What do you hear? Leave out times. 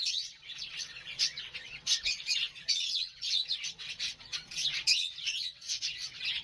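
A young hand-reared lovebird chick calling nonstop with rapid, shrill chirps: the food-begging calls of a chick waiting to be syringe-fed.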